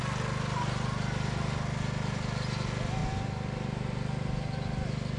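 Ride-on lawn mower engine running steadily with a fast, even pulse, growing quieter and duller about halfway through as the mower drives away.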